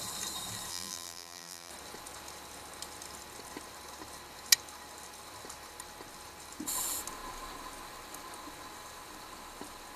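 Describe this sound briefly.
Underwater sound picked up through a camera housing.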